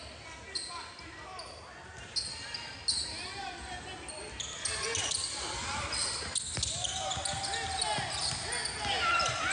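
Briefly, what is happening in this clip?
Basketball game sounds in a gym hall: players and spectators shouting and talking, with a basketball dribbling on the hardwood court.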